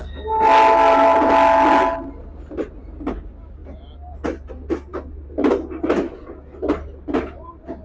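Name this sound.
train horn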